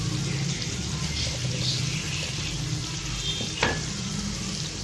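Shredded beef sizzling in hot oil in a steel pot over a high flame, with one sharp knock about three and a half seconds in as the slotted spatula goes into the pot.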